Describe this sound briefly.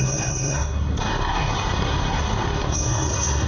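John Deere 450G crawler dozer's diesel engine running steadily as the machine crawls along dragging felled logs, with short high-pitched squeaks coming and going over the engine.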